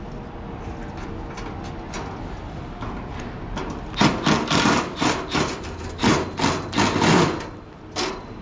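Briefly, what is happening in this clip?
Cordless impact driver backing out the Phillips screws of a patio heater's sheet-metal front cover.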